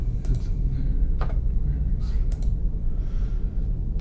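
About five sharp computer mouse clicks, two of them in quick pairs, over a steady low hum. A soft hiss comes about three seconds in.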